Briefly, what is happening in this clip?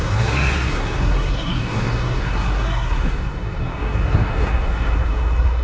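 Motor vehicle running with a steady low engine rumble and road noise.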